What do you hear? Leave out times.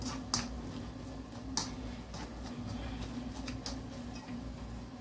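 Boiled potatoes being mashed with a fork in a stainless steel bowl: faint soft squishing with a few scattered sharp clicks of the fork against the metal, over a faint steady hum.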